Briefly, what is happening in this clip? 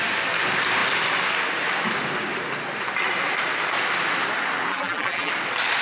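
Ice hockey play: skate blades scraping and carving on the ice.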